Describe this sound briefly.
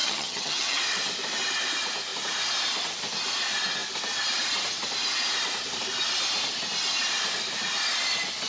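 Freight trains passing a level crossing at speed, with loud wheel clatter over the rail joints.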